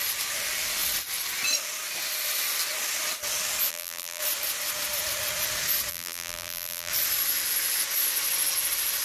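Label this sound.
angle grinder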